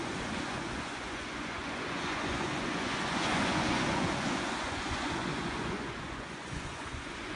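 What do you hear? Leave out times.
Small waves breaking on a sandy beach and washing up the shore.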